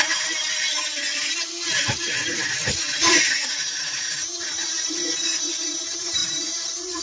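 Handheld electric die grinder running with a steady whine while its cone-shaped burr grinds out and widens the centre hole of a cast metal disc, with a rasping hiss from the cutting.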